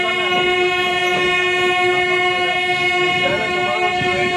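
Locomotive horn held in one long, steady note, heard from a coach of a moving train, with faint rattling clicks of the train beneath it.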